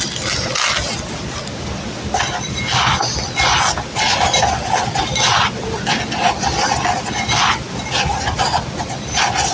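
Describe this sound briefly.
Pieces of bread dough being pressed and rolled in a bowl of dry breadcrumbs: soft, irregular rustling and scraping of crumbs.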